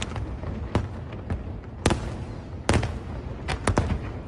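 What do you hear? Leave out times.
Aerial fireworks bursting.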